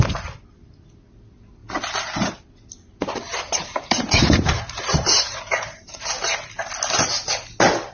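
Cardboard being handled: irregular rustles, scrapes and light knocks of the cardboard cupboard's panels, with a short pause about half a second in.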